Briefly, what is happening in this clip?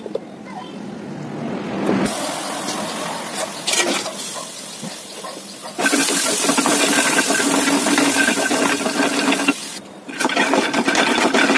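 Raw peanuts rattling and scraping in a non-stick frying pan as they are dry-roasted and stirred with a wooden spatula: a dense, steady run of small clicks.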